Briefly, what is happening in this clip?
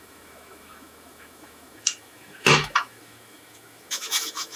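A sharp knock.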